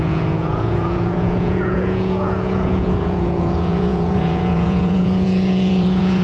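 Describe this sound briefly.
Pulling truck's engine running hard at high, steady revs during a pull, creeping up in pitch.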